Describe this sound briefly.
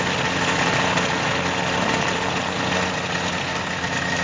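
Small nose-mounted propeller engine of a home-built ultralight airplane idling steadily on the ground, its propeller turning.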